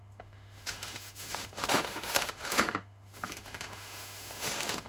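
Brown paper Amazon mailers crinkling and rustling as they are handled and laid down, in irregular bursts, loudest about two to three seconds in.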